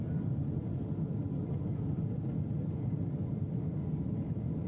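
Steady low rumble of a Boeing 747-8 heard inside the passenger cabin: its GEnx engines and the rush of air over the airframe, with flaps extended on approach.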